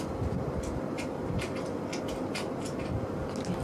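Small plastic bag of metal craft pieces being handled: scattered light crinkles and clicks at irregular intervals over a faint steady hum.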